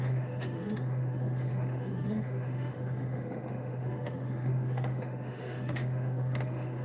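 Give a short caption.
Small fishing boat's engine idling with a steady low hum, with a few light knocks from handling a crab pot on deck.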